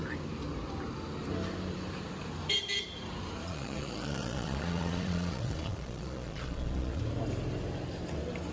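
Street traffic with engines running, and a short vehicle horn toot about two and a half seconds in, the loudest sound here.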